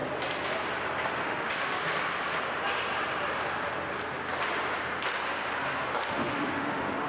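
Ice hockey play in an arena: a steady wash of rink noise broken by a string of sharp clacks of sticks and puck.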